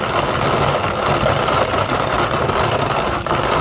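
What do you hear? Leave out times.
Coffee grinder grinding roasted coffee beans.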